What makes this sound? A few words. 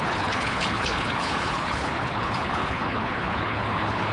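ambient noise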